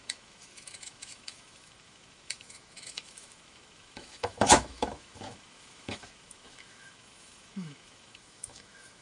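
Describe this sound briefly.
Pinking shears snipping through felt in short, scattered cuts, with a louder clatter late on.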